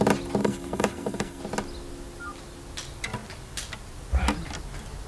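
The final chord of an acoustic guitar fading out, while the guitar is handled and moved, making a string of light clicks and knocks. A dull thump about four seconds in is the loudest sound.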